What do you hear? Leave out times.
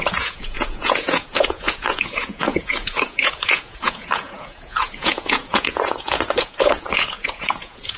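A person chewing strawberry mochi (a soft rice cake wrapped around a whole strawberry) close to the microphone. Irregular wet clicks and smacks of the mouth run throughout.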